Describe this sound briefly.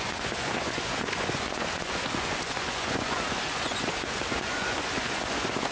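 Steady rain falling on forest trees, with many separate drop hits on the leaves.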